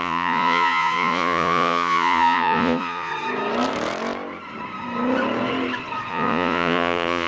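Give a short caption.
A car drifting in a sustained slide: the tyres squeal continuously with a wavering pitch while the engine revs up over and over.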